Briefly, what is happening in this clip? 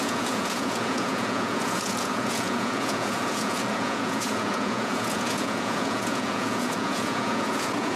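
Steady mechanical hum of kitchen machinery, fan-like, with scattered light clicks and scrapes from a spatula and paper as doughnuts are tossed in sugar.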